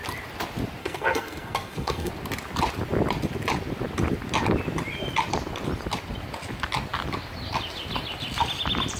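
Horses' hooves clip-clopping at a walk on a hard surface, an irregular run of sharp strikes from more than one horse. A brief high chirping call near the end.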